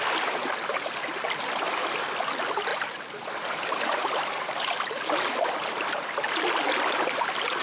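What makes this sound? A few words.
lake waves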